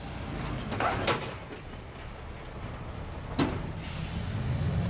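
Mercedes Actros truck and trailer manoeuvring at low speed: the diesel engine runs with a steady low rumble that grows louder near the end. Sharp clanks sound about a second in and again after three and a half seconds, followed by a short high hiss.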